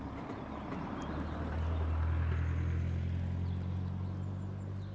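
A motor vehicle's engine, a steady low hum that swells about one and a half seconds in and holds, over background traffic noise.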